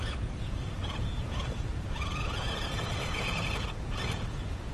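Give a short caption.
Electric motor and geared drivetrain of an Axial SCX10 Deadbolt RC crawler whining in two short spurts of throttle as it crawls up rock.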